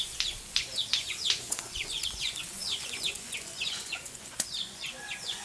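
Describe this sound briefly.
Birds chirping.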